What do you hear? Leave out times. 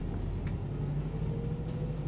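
Volvo B5TL double-decker bus heard from inside the saloon while under way.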